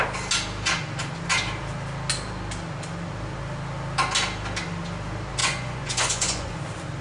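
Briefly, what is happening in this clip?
Hand tools and metal parts clinking and knocking in irregular sharp taps, about a dozen spread through, over a steady low hum.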